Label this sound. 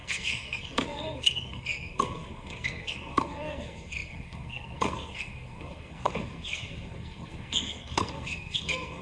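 tennis ball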